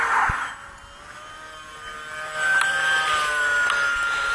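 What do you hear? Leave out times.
The electric motor and propeller of a UMX Pitts micro RC plane whine in flight.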